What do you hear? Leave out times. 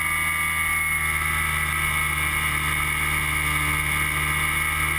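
Flex-wing microlight trike's engine and propeller running in flight.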